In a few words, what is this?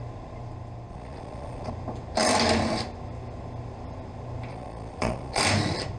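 cordless ratchet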